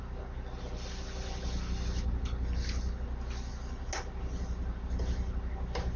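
A cloth being wiped over a stovetop in repeated soft swishing strokes, drying it after washing. There is one sharp click about three and a half seconds in and two fainter ones near the end, over a steady low hum.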